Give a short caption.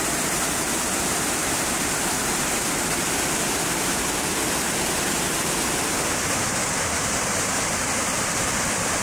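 Brandywine Falls, a waterfall pouring over rock ledges: a steady, even rush of falling water.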